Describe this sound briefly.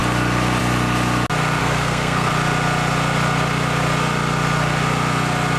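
A small engine running steadily at constant speed.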